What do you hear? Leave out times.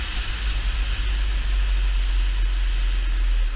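Kart engine running at race pace, heard from on board.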